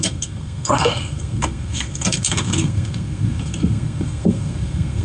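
Small clicks, taps and knocks of hands handling a fishing handline and hook in a small boat, with a louder knock at the start and a cluster of quick ticks about two seconds in.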